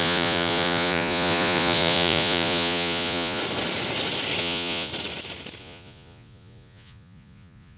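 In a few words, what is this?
firework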